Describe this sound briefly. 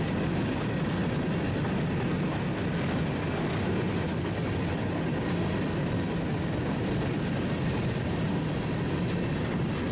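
A train rolling steadily past, its cars' wheels clicking over the rails, with an even rumble throughout.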